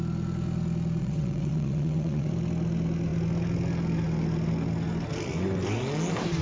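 Turbocharged Honda F20C four-cylinder running through its new exhaust as the car pulls away slowly, with a quick rev about five seconds in. Near the end it switches to a steady engine note heard from inside the cabin.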